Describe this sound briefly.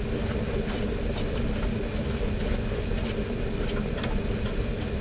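Cassette gas stove burning steadily under a pot of water and vegetables, a steady rushing hum with occasional faint ticks as the pot heats.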